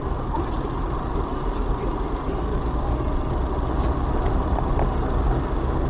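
A car driving through city traffic, heard from inside the cabin through a dashcam's built-in microphone: a steady, loud rumble of engine and tyres on the road, with a few faint ticks about four and a half and five and a half seconds in.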